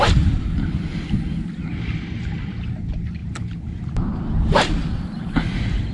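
Two quick whooshes about four seconds apart, over a steady low rumble like wind buffeting the microphone.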